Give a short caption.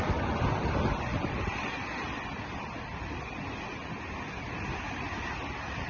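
Electric freight train passing at speed.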